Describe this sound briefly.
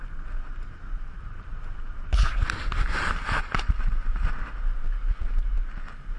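Riding noise from a GoPro on a moving bicycle: a steady rumble of wind on the microphone.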